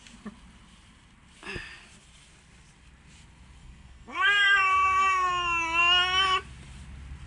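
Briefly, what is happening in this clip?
A mother cat in labour yowling.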